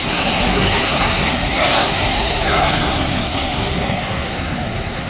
Sound effects > Vehicles
A bus leaving in Tampere, Finland. Recorded with OnePlus Nord 4.